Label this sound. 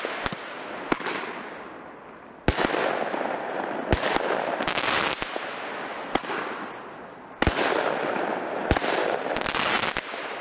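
firework cake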